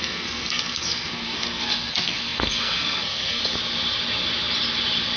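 Steady outdoor background hiss with a faint low hum, broken by a few faint clicks or taps, the clearest about two and two and a half seconds in.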